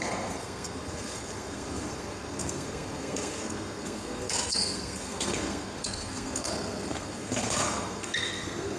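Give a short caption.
Badminton play in a large hall: scattered sharp knocks of rackets hitting shuttlecocks and short squeaks of shoes on the court floor, over a steady hall hum.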